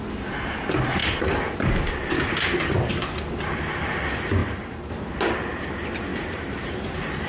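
Scattered soft thumps and clicks in a quiet room: slow footsteps on a hardwood floor, the loudest between about one and two seconds in, with two more single knocks around four and a half and five and a half seconds in.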